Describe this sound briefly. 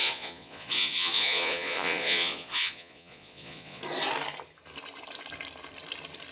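A steel spoon stirring a thick potato, cauliflower and pea curry in a metal pot: irregular scraping strokes against the pot, with a few sharp clinks.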